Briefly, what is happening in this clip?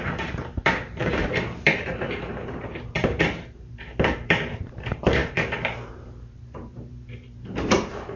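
Close handling noises.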